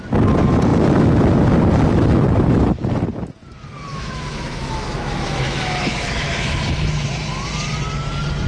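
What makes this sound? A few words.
siren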